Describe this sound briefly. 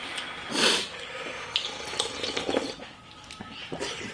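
People slurping hot broth from bowls in several loud slurps, with quieter eating noises between them.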